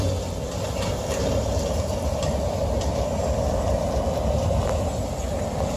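Ford F-150 pickup towing a boat on a tandem-axle trailer, driving by with a steady low rumble of engine and tyres.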